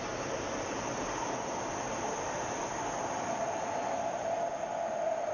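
F-16 fighter jet's engine and airflow heard from inside the cockpit during close formation flight: a steady rushing roar with a humming tone that slowly drops in pitch and grows a little louder over the last couple of seconds.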